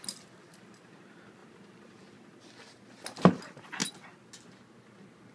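Pit bull scuffling while chasing its tail: a few short, sharp knocks and clicks over a quiet background, the loudest about three and a half seconds in and another half a second after it.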